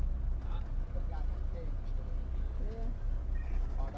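Steady low rumble of a car heard from inside its cabin, with faint voices in the background.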